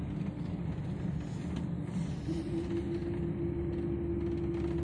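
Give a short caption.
Engine and road noise inside a moving local bus.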